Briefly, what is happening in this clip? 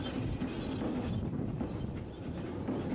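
Barclay narrow-gauge steam locomotive.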